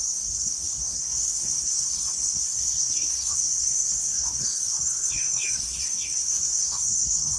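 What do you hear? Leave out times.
A steady, high-pitched insect chorus with scattered bird calls and short repeated chirps.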